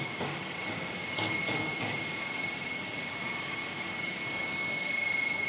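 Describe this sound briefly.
Plastic injection molding machine running through a molding cycle with a 12-cavity spoon mold: a steady machine hum and hiss with a thin high whine throughout, broken by a few short clunks and clicks as the mold clamps and the machine works.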